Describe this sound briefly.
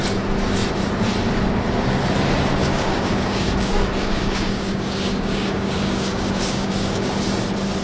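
Cloth pad rubbing over a wooden stool seat, wiping on finish in irregular scratchy strokes, over a steady low hum.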